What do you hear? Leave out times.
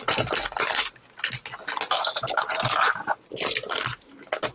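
A Pokémon booster pack's foil wrapper crinkling and tearing as it is opened by hand.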